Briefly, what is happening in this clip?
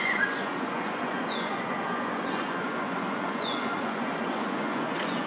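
Steady hum of city traffic.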